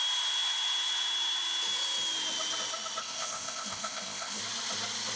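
Hilti cordless compact band saw running and cutting into a thick steel bar with a fine-toothed bimetal blade: a steady motor whine over the hiss of the blade. About halfway through, the whine dips slightly and a light rhythmic ticking sets in.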